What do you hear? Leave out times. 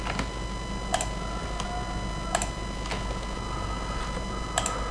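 Computer mouse clicks and keyboard key presses, a dozen or so separate clicks at an irregular pace, over a steady electrical hum.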